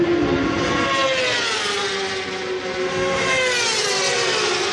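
Superbike racing motorcycles going past at speed over a steady engine drone. Their engine pitch rises as they approach and drops sharply about four seconds in as they pass.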